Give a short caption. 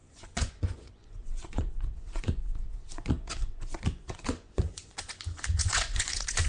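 Foil wrapper of a 2013 Contenders football card pack being torn open and crinkled, in long stretches of crackling with sharp clicks and short pauses between them.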